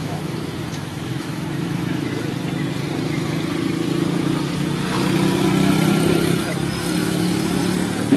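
A motor vehicle engine running at a distance, a steady low hum that grows louder about four and a half seconds in and then eases off. A single sharp click sounds near the end.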